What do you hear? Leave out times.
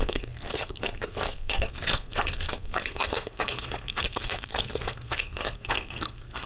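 Close-miked chewing of a bite of kielbasa sausage, a dense run of wet, crunchy clicks as the springy casing snaps between the teeth.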